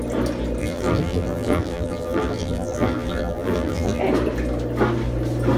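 Built-in drain pump of a KUPPET twin-tub portable washing machine running with a steady hum, pumping drain water out of its hose into a toilet bowl with a continuous splashing trickle.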